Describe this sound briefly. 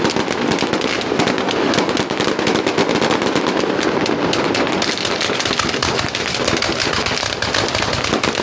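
Dense, unbroken barrage of fireworks shots from 200-shot cake boxes firing off in rapid succession as a display opener, with no pause.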